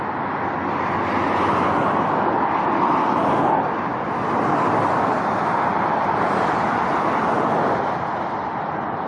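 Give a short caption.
Traffic on a multi-lane motorway.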